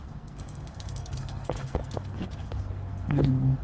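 Camera handling noise: scattered light clicks and rattles of a phone and GoPro being held and moved, over a low steady hum. A short voice sound comes near the end.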